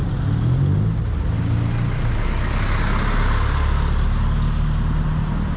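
A motor vehicle on the road close by: a steady low engine rumble, with a rush of noise that builds about two seconds in and fades again, as when a vehicle passes.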